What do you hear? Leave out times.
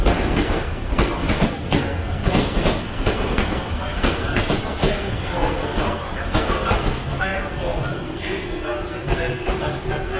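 E257 series electric multiple unit running into the station: a steady low rumble with dense clicking and clattering as its wheels pass over rail joints and points.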